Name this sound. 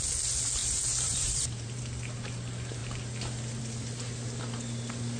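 griddle sizzle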